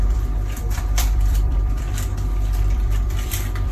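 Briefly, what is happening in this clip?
Lamellar armor plates clicking and rustling a few times as the chest armor is buckled up on the right side, over a steady low hum.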